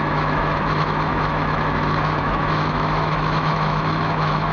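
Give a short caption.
Outboard motor of a T850-class racing boat running hard at speed, heard onboard with wind and water spray rushing past.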